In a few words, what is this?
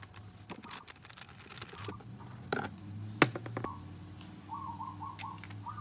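scooter panel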